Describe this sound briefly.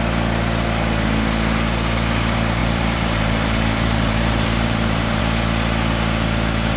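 John Deere 318 garden tractor's Onan twin-cylinder engine running steadily at a constant working speed, driving the front-mounted snowblower as it throws snow.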